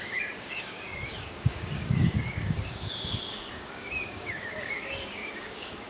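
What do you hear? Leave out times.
Small songbirds chirping and singing, many short twittering calls scattered throughout.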